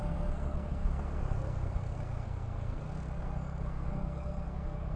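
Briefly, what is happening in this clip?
Riding a motor scooter through city traffic: a steady low rumble of wind buffeting the microphone and road noise.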